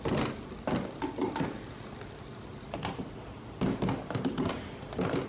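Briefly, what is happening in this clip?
Plastic jars and bottles being handled and set into a clear plastic storage bin, knocking against the bin and each other.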